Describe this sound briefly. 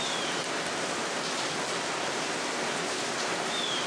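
Steady hiss of rain falling on the building, with a few faint, short high chirps that fall in pitch.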